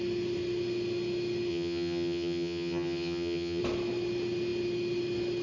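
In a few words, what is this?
vacuum cleaner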